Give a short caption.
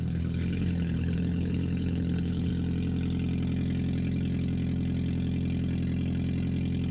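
Toyota Prius hybrid's petrol engine idling steadily while the car is parked.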